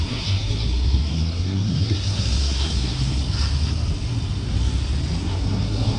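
A car on the move: a steady low engine and road rumble.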